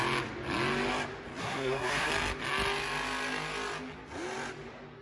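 Monster truck's supercharged V8 engine revving hard, its pitch rising and falling several times as the truck is thrown about on the dirt. There is a short low thump about three seconds in.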